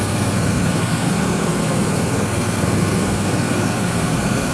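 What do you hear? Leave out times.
Miele W1 WMF121WCS front-loading washing machine running its wash cycle, the drum turning with water in it over a steady motor hum.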